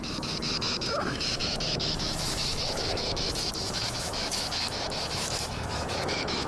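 A high insect trill going on without a break, rapidly and evenly pulsing, over a low rumble of wind or handling noise on the microphone.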